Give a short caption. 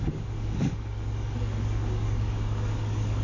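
A steady low machine hum, unchanging throughout, with a few short clicks.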